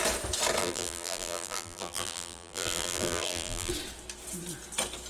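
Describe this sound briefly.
Metal scraper chipping and scraping built-up freezer frost in irregular bursts, with metallic clinks as the blade knocks against the bowl.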